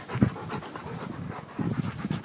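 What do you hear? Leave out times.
Rottweilers panting close up with open mouths, in quick irregular breaths, with a few louder bumps as a dog pushes against the phone.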